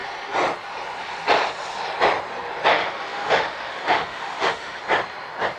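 Narrow-gauge steam locomotive starting a train: sharp exhaust chuffs from the stack, about ten of them, coming faster as it picks up speed over a fading hiss of steam.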